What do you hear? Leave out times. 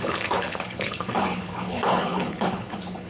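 A ladle stirring thick vegetable sambar in an aluminium pot.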